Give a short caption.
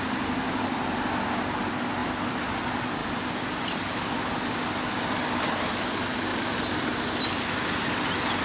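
Diesel engine of a single-deck bus idling steadily with a rattly sound.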